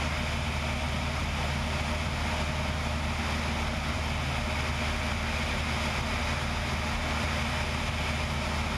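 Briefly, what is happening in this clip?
Single-engine propeller plane in flight: a steady engine and propeller drone mixed with wind rushing over the wing-strut-mounted microphone.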